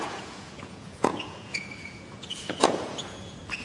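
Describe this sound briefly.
A long tennis rally on a hard court.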